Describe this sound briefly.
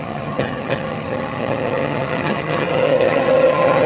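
A JR Central 315 series electric multiple unit pulling away and accelerating.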